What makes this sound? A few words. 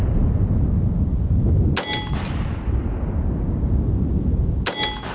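gunshot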